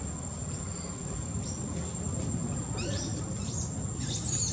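Long-tailed (crab-eating) macaques giving short high-pitched squeals: a few about two and a half seconds in and a louder cluster near the end, over a steady high whine.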